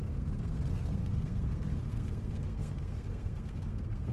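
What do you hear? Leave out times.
Car driving at motorway speed in rain: a steady drone of engine and tyres on the road.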